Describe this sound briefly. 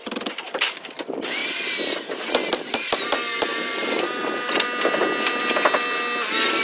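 Fast-forwarded sound of siding being nailed up with a pneumatic coil nailer: a rapid run of clicks and knocks.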